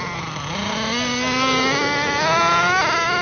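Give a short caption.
Thunder Tiger Sledge Hammer S50 1/8-scale nitro RC truggy's small glow-fuel engine revving at high pitch.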